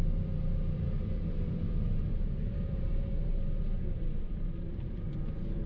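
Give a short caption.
Engine of a snow-plowing vehicle running under load, its pitch rising and falling again and again as it revs up and eases off.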